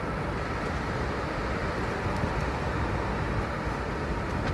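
Steady road and wind noise inside a moving car's cabin.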